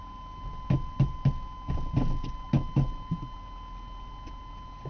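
A run of about eight dull knocks from about a second in to about three and a half seconds in, heard inside a car's cabin over a steady high-pitched tone.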